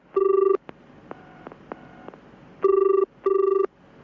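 Telephone ringing with a double ring: two pairs of short rings about three seconds apart. A few faint clicks follow near the end as the call is answered.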